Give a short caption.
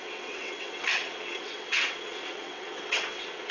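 A cat's claws and paws tapping and skittering on a tiled floor as it pounces after a laser dot, in sharp irregular clicks.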